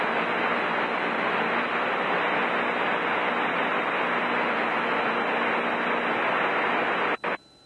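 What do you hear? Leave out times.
Steady static-like hiss of cockpit noise coming through an aircraft headset intercom with the mic keyed open, with a faint low drone underneath.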